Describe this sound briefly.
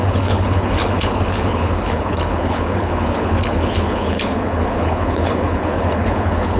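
Close-miked chewing and mouth sounds of a person eating a meal by hand: soft wet smacks and clicks scattered through.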